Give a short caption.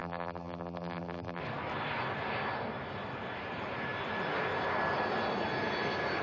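Boeing 767-300ER freighter's twin jet engines on final approach: a rushing jet noise with a high whine that slowly falls in pitch.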